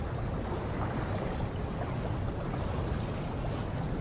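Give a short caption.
Water running steadily without pause, the sound of a stream or waterfall.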